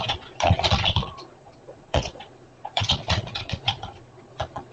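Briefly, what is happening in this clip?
Typing on a computer keyboard.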